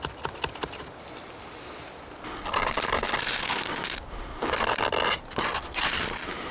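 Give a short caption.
A knife carving thin curls off a dry stick.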